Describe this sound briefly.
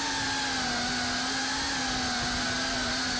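FPV racing quadcopter's motors and propellers whining loudly, as picked up by the onboard camera, with a rushing hiss behind.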